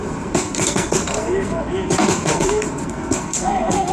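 Paintball markers firing: sharp pops come in uneven clusters of several shots, with faint shouting from other players far off between them.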